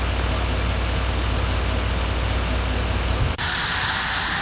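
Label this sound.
rain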